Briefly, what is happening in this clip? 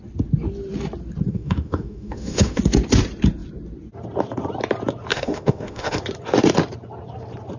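A small Corgi–Chihuahua mix dog biting and ripping apart a cardboard shipping box. The sound is irregular sharp rips and crunches of cardboard, some of them loud.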